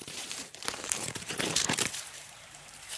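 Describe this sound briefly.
Dry leaves and loose soil rustling and crunching in bursts, with scattered sharp clicks.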